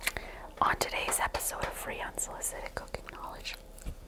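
A woman whispering softly, with small lip-smacking kisses in between.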